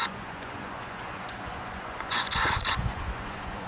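Kitten's claws scrabbling and scratching on a woven basket as it climbs: a brief burst right at the start and a longer one about two and a half seconds in, with a few soft thumps.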